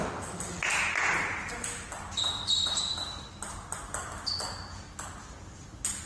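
Table tennis ball clicking sharply off bats and the table in a rally, the loudest hit about a second in, followed by sparser ball bounces and a few high ringing pings.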